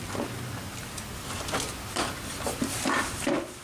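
Hard plastic parts of a chicken feeder clicking and knocking as the tube is worked onto its tray, a stiff fit that takes force, with two louder knocks near the end.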